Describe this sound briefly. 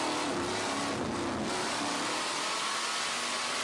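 RaceSaver 305 sprint car's V8 engine racing at full throttle, heard from on board: the revs climb down each straight and drop as the driver lifts for each turn, several times over, with heavy wind rush over the microphone.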